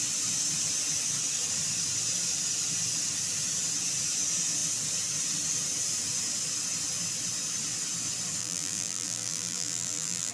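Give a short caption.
Aluminium pressure cooker on a gas stove hissing steadily as steam escapes from its weight valve under pressure.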